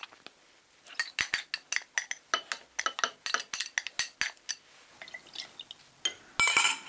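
Metal spoon clinking and scraping against a small glass bowl as lemon zest is scooped out into a glass jar: a rapid run of light clinks over several seconds, then a few more and a brief glassy rattle near the end.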